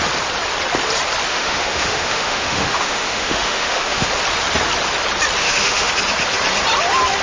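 Steady rushing of a running stream over rocks, with a few soft clicks and knocks scattered through it.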